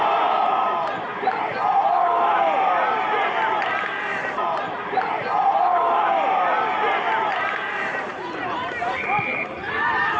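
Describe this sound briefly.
Football spectators shouting: three short separate calls.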